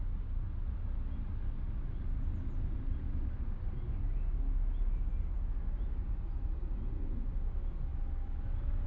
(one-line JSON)
{"title": "Frillendorf, Essen, Deutschland - essen, am schacht hubert, traffic drillground", "date": "2014-04-18 12:30:00", "description": "An einem Verkehrsübungsplatz. Die Klänge von startenden Fahrzeugen, das Öffnen und Schliessen von Türen, Vorbeifahrt langsamer PKW's an einem windigen, milden Frühjahrstag.\nProjekt - Stadtklang//: Hörorte - topographic field recordings and social ambiences", "latitude": "51.46", "longitude": "7.05", "altitude": "101", "timezone": "Europe/Berlin"}